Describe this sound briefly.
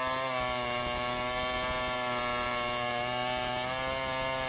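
Two-stroke chainsaw held at full throttle, ripping lengthwise along a mahogany log in freehand milling, its engine note wavering slightly under load.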